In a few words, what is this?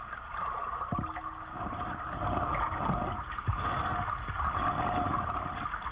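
water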